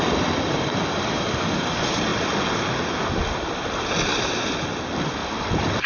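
Sea waves breaking and washing against a rocky shore, with wind buffeting the microphone. About six seconds in, the sound cuts abruptly to a quieter wash of water.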